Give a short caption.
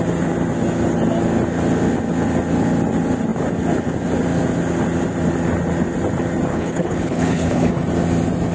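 Motorboat engine running steadily under way, a continuous low drone with a constant pitch.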